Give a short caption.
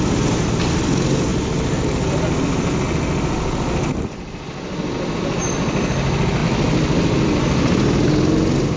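Go-kart engine running hard with tyre noise from the driver's seat.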